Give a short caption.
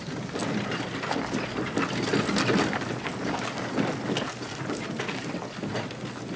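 Horses standing and shifting about, hooves stepping on a dirt street.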